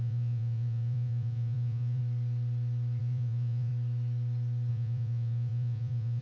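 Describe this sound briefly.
A steady low electrical-sounding hum with a few overtones, unchanging in pitch and level.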